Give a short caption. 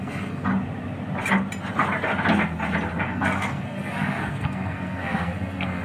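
XCMG XE215C hydraulic excavator's diesel engine running steadily with a steady whine, while its steel bucket digs into and dumps gravel, giving several bursts of rattling, scraping stones.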